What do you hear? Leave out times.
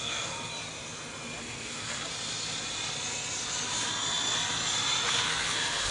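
Radio-controlled model aircraft flying, its high motor whine gliding up and down in pitch as it passes back and forth.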